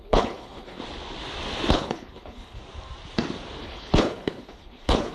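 Aerial fireworks shells bursting overhead: about six sharp bangs, roughly one to one and a half seconds apart, two of them weaker.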